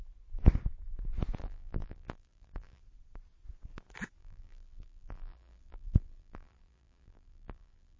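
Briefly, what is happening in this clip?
Phone handling noise: scattered faint taps and thumps with a low rumble, as fingers type on the phone's touchscreen keyboard close to its microphone.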